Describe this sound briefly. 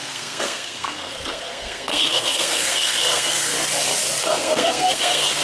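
Sausages frying in hot oil in a wok, sizzling and crackling.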